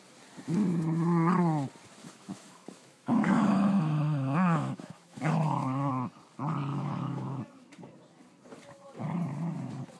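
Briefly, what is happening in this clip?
A puggle growling and grumbling at a toy in a series of short pitched bouts, some with a quick warble, a sound likened to a gremlin.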